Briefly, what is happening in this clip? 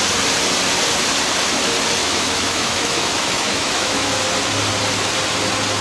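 Mountain stream water rushing down a smooth rock slab waterfall: a steady, even hiss.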